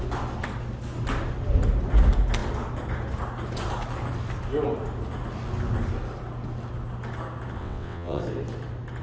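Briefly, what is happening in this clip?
Table tennis rally: the ball clicking off the paddles and bouncing on the table in quick, repeated sharp ticks.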